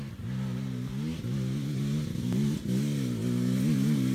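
Dirt bike engine revving up and down again and again, its pitch rising and falling with each blip of the throttle, growing a little louder, as the bike is worked up a steep, loose rocky slope.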